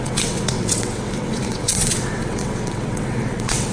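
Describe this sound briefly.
Fresh lemon leaves being torn and crushed by hand.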